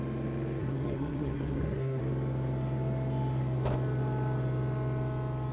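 Case CX17C mini-excavator's diesel engine running steadily while the boom and bucket dig, with a higher steady whine that changes pitch about three seconds in and drops away near the end. A single sharp knock about three and a half seconds in.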